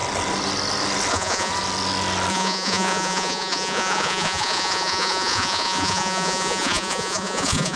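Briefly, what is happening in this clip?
String trimmer edging grass along a concrete sidewalk and driveway. Its motor whines steadily and eases off and picks up again several times.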